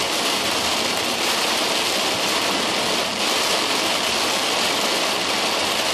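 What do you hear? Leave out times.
Torrential rain pelting a car windshield, a loud, steady hiss, heard from inside the car.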